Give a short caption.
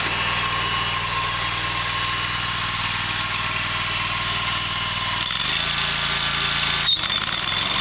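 Scag zero-turn mower engine running steadily.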